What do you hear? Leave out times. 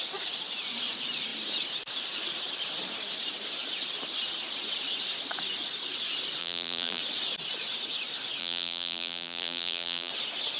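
A steady, dense chorus of high-pitched chirping.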